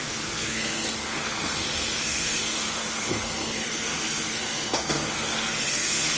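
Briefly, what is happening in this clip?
Quick 861DW hot-air rework station blowing a steady rush of hot air with a faint low hum, swelling and easing slightly, as it heats a phone's glass screen to soften the adhesive for removal.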